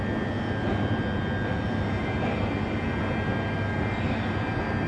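Electric multiple-unit train standing at an enclosed station platform, its onboard equipment giving a steady drone with several high, unchanging whine tones.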